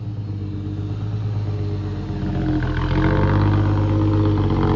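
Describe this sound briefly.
Mitsubishi Fuso dump truck's diesel engine running.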